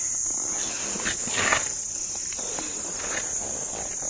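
Insects trilling in a steady high-pitched hum, with a few faint rustles and scuffs about a second in.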